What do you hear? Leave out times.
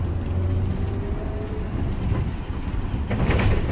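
Inside a city town bus pulling away and gathering speed.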